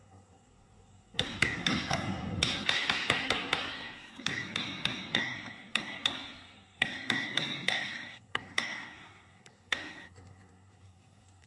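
Hammer driving a steel punch into an old kukri's metal handle collar on a steel block, knocking out the rotted wood and rust packed inside. It is a quick run of ringing metallic blows in short bursts, starting about a second in and stopping shortly before the end.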